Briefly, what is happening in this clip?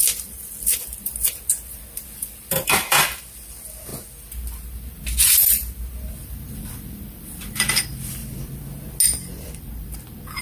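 Kitchen scissors snipping fresh herbs over a stainless steel bowl: a series of short separate clicks.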